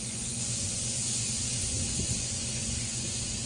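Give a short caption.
Steady high-pitched hiss of compressed propellant gas flowing from a hand-held charging can into an Estes Coldpower cold-gas rocket engine, filling it before launch.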